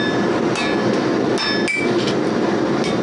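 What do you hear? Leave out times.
Blacksmiths forging red-hot steel on an anvil: sledgehammer and hand-hammer blows landing in quick, uneven succession, each giving a sharp metallic ring. A steady rushing noise runs underneath.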